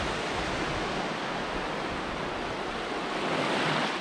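Small sea waves breaking and washing up a sandy beach at the water's edge: a steady hiss of surf that swells a little near the end as a wave runs in close.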